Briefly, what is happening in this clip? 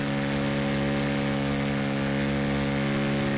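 Senior Telemaster radio-controlled model plane's engine running near full throttle in flight, close to the microphone.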